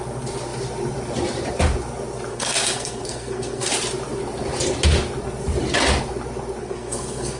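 Kitchen clean-up noises: a few knocks and bumps of things being set down and put away, the loudest a heavy thump about four and a half seconds in and another a second later, over a steady low hum.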